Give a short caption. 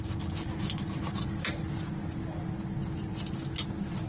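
Fillet knife clicking and tapping against the fish and the cleaning table as a bass is filleted.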